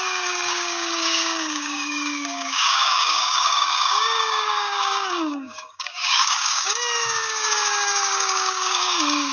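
Friction-motor toy forklifts whirring, their flywheel gearing grinding and rattling: three spin-downs, each a whine that sags slowly in pitch and then drops off quickly as the flywheel runs out.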